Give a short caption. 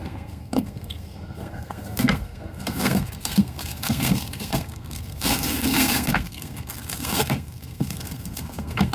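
Hands handling a plastic carrier box with a wire-mesh and cardboard lid: scattered sharp clicks and rustling.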